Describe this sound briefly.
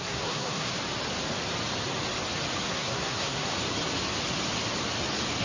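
Small waterfalls and cascades rushing: white water pouring steadily over mossy travertine ledges into a fast stream.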